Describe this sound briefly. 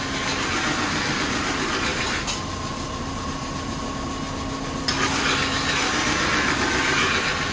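Kitchen knife being ground on a rotating whetstone.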